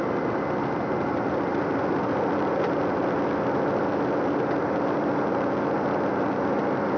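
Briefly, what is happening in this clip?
A DAF LF55 lorry's diesel engine pulling steadily at road speed, with tyre and road rumble, heard from inside the cab.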